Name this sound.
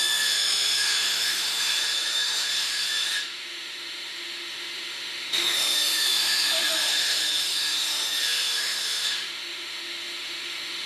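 table saw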